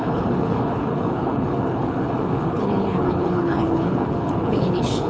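Steady road and engine noise inside a moving car's cabin, with brief faint snatches of voice in the second half.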